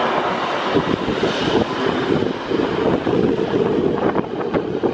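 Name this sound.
freight train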